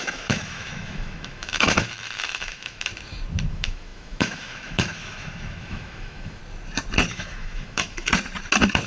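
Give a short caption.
Aerial fireworks shells firing from racks of mortar tubes at close range, hand-lit with a road flare.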